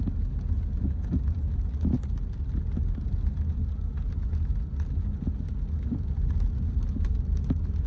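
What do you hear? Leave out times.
A car driving on wet city streets in the rain: a steady low rumble of engine and tyres, with scattered ticks of raindrops throughout.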